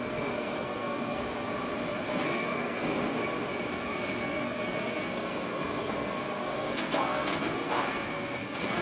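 Assembly-plant floor noise: a steady machinery drone carrying a thin held whine, with a few sharp metallic knocks near the end.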